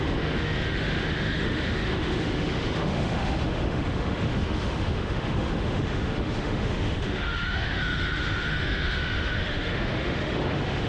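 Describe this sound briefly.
Rental kart's single-cylinder Honda GX390 four-stroke engine running hard under load.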